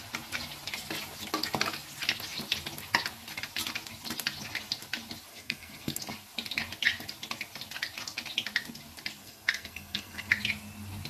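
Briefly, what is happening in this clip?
Raw beef meatballs frying in hot oil in a wok.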